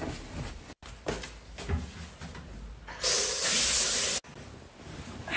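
Low handling noises, then a steady hiss for just over a second that cuts off abruptly, with a short brighter rustle near the end.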